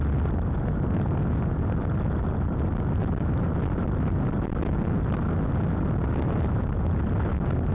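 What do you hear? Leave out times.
KTM 990 Adventure's V-twin engine running steadily under way, heard loud and close from on the bike itself, with no sharp revving.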